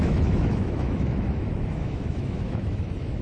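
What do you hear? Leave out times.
Blast of the 2020 Beirut port ammonium-nitrate explosion picked up by a phone microphone.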